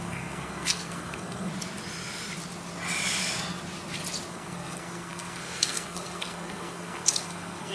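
Lime halves squeezed by hand: soft wet squishing and dripping of juice, with a few sharp clicks, the loudest near the end. A steady low hum sits underneath.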